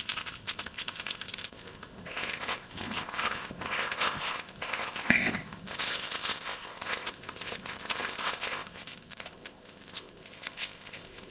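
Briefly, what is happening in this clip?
Plastic wrapping of a Nongshim instant-noodle packet and its seasoning sachets crinkling and tearing as they are opened and handled, in irregular crackles with some quieter stretches.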